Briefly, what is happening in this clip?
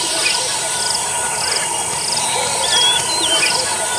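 Natural wildlife ambience.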